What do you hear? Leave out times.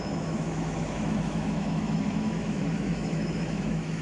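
Steady mechanical drone of a homogenizer mixing plant's motors running, with a thin high whine over a low hum.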